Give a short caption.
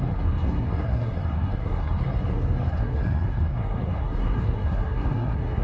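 An EMD F7 diesel locomotive's 16-cylinder 567 prime mover running under load, heard from inside the cab.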